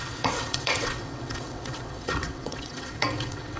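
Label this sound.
stirring food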